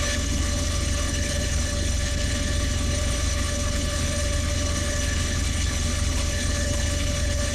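A steady, quiet hum with a faint even hiss, unchanging throughout; no welding crackle is heard.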